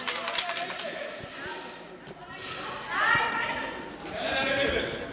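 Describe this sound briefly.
Handball game in a sports hall: the ball thudding and bouncing on the hall floor amid running footsteps, with the hall's echo.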